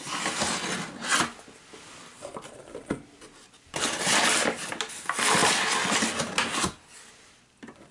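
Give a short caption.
All-purpose flour poured by the cupful into a stainless steel mixing bowl.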